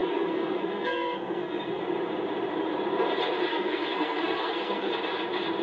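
Komatsu PC650-5 hydraulic excavator's diesel engine working hard and steadily while it loads dump trucks, with a short horn toot about half a second in.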